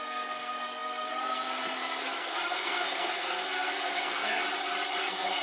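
Electric meat grinder running steadily as hot dogs are pushed through it: a loud motor whine over a lower hum, and the lower hum drops out about two seconds in.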